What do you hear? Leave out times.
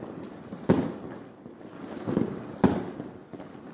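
Fireworks going off across a city.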